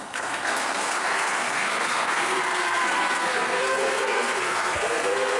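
Audience applauding, building within the first second and then holding loud and steady as the stage goes dark at the end of a scene.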